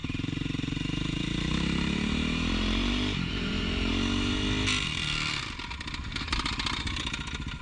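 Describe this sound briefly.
Dirt bike engine accelerating hard through the gears.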